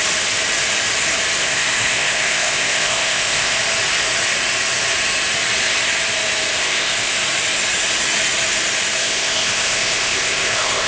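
Steady machinery noise of a granite-cutting factory: a constant loud hiss with a few faint steady hums, unchanging throughout.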